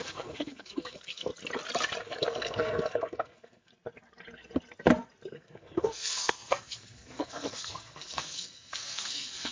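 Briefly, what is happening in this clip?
Kitchen tap running into a stainless steel sink while raw chicken pieces are swished and rinsed by hand in a bowl of water.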